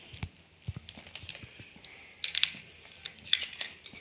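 An egg tapped against the rim of a bowl and its shell cracked and pulled apart: a few light clicks and taps, with a quick cluster of them about two and a half seconds in.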